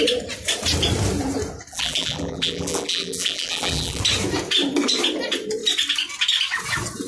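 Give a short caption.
Zebra finches calling with rapid short beeping chatter, over a low, repeated cooing of pigeons.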